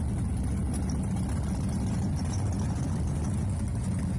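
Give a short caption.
Muscle-car drag racer engines idling with a steady low rumble, holding an even pitch without revving.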